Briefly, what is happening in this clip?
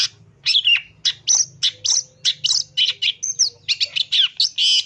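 Long-tailed shrike calling.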